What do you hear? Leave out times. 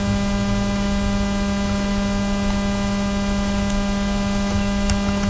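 Steady electrical mains hum from the recording setup.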